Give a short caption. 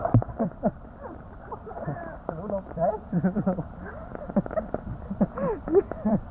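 A person slipping and falling into a knee-deep irrigation channel.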